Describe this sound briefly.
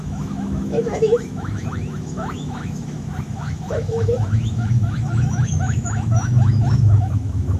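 Guinea pigs squeaking as they come to food.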